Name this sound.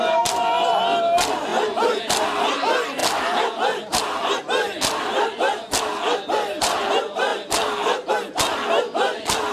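chest beating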